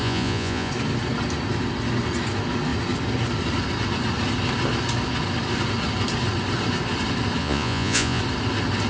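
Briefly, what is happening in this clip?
Steady mechanical hum of a running machine, with a couple of faint clicks.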